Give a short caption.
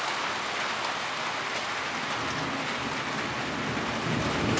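Steady heavy rain falling on a roof, with water running and dripping off the eaves.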